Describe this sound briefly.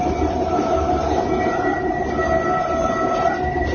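Calcutta electric tram car running along its track, heard from inside the wooden car: a steady rumble of wheels on rail and car body.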